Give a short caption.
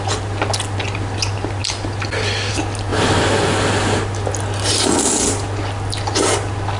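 A person eating noodles close to the microphone: chewing and slurping wide starch noodles and instant noodles from a spicy soup.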